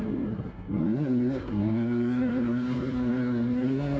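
Motocross bike engine under race throttle. It eases off in the first second, revs rise about a second in and hold high and steady, then fall off near the end.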